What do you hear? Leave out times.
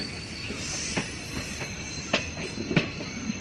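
Express train coaches rolling out through junction points: a steady rumble of wheels on rail, with frequent sharp, irregular clacks as the wheels cross rail joints and crossings.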